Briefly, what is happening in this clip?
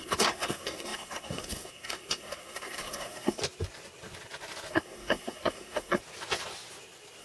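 MDF parts of a homemade table saw sled handled and fitted together on a wooden workbench: scattered light knocks and clicks.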